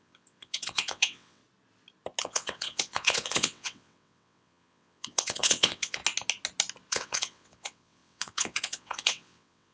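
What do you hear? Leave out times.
Typing on a computer keyboard.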